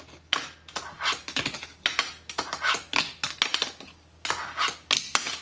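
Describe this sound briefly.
A fingerboard being popped, flipped and landed on a tabletop.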